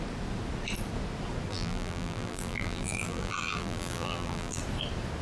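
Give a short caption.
Close-up chewing of a mouthful of oyaki, a soft pancake filled with sweet red bean paste, with scattered small wet mouth clicks and smacks over a low steady room hum.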